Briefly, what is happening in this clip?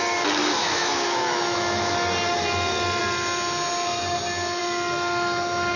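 Hand-held electric drill motor running steadily with a constant-pitch whine.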